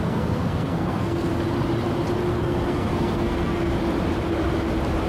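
Volvo S80's engine idling: a steady low rumble, with a steady hum that comes in about a second in.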